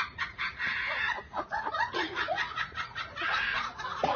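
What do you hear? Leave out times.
People laughing: a rapid, choppy run of cackling laughter that keeps going through the stretch.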